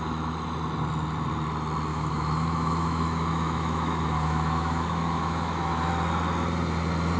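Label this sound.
tractor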